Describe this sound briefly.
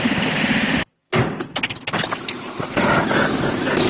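Electric potter's wheel running with a steady motor hum while a rib scrapes the spinning clay wall.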